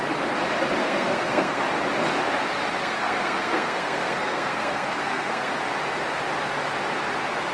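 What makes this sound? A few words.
floodwater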